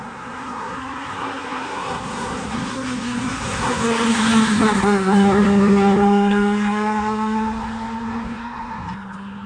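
Race car engine at full throttle, approaching up the road, shifting up through the gears and passing close. It is loudest as it goes by, then pulls away.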